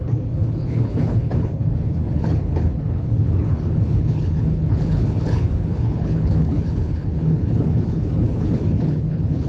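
Inside a 71-605 (KTM-5M3) tram car running along the track: a steady low rumble of wheels and running gear, with irregular clacks and rattles from the wheels on the rails.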